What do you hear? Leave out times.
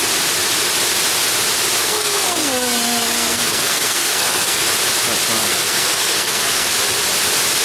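Tall waterfall: a steady, unbroken rush of falling water, even in level throughout.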